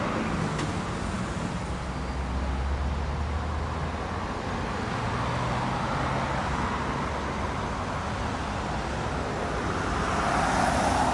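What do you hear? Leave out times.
Road traffic: cars and double-decker buses passing, a steady mix of engine hum and tyre noise.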